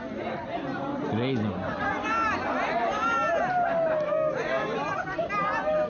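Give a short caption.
Several voices of football players and onlookers calling out and chattering at once, overlapping one another.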